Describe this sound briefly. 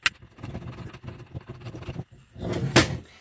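Handling noise as a telescope tripod leg is put back together: scattered small clicks and taps of a bolt and nut being fitted by hand into the aluminium leg's plastic end piece.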